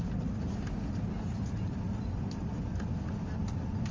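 Cabin noise of an Airbus A321 rolling slowly on the ground after landing: a steady low rumble from the idling jet engines and the wheels on the pavement, with a few faint clicks and rattles.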